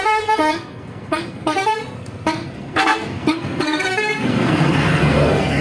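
Tour bus telolet basuri multi-tone horn playing a quick tune of stepped notes in several short phrases, stopping about four seconds in. It is followed by a loud rush of engine and road noise as the bus goes by.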